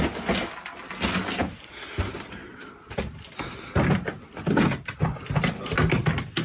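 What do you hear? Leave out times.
Irregular scuffs, crunches and knocks of someone scrambling over loose rock and gravel in a mine tunnel.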